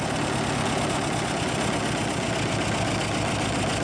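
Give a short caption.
Buda engine of a Plymouth Model BL friction-drive narrow-gauge mine locomotive idling, a steady rapid firing beat with an even level throughout.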